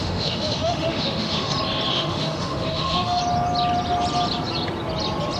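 Birds chirping busily in quick, high calls, with a few faint steady tones held underneath.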